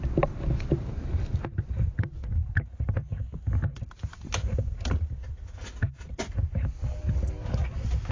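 Low rumbling wind and handling noise on a body-worn action camera as the wearer walks, with scattered knocks and clicks as he steps into a camper trailer and moves around inside.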